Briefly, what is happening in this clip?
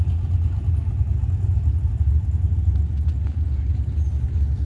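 Cars driving slowly past on the road, their engines making a steady low rumble.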